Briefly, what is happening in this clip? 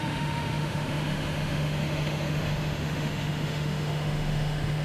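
N scale model freight train running slowly past: a steady low electric hum over a faint hiss of small wheels on the track.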